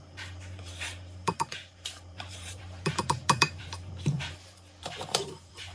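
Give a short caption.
Kitchen handling sounds: a metal measuring spoon scooping powder from a plastic tub and dipping into the slow cooker's juices, with a string of clicks, taps and scrapes against the containers and a glass measuring cup. A steady low hum runs underneath.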